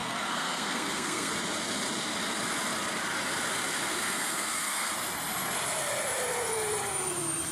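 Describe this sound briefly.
Jet engine of a jet-powered golf cart running at speed: a loud, steady jet roar with a high turbine whine.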